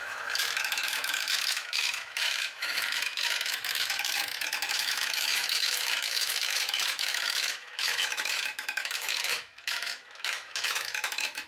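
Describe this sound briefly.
Plastic balls rolling and clattering through a plastic marble run.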